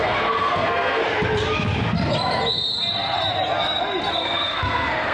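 Basketball game sound in an echoing gym: voices calling out over each other and a ball bouncing on the hardwood floor. A high, steady tone comes in about halfway through and holds for a couple of seconds.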